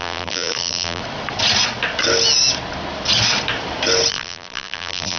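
Small hobby servo whirring in short, high, whiny bursts, about one a second, as it swings its arm to tilt the wire track of a spinning gyro wheel toy. The cycle is set to about a one-second delay, at which the wheel keeps running in sync.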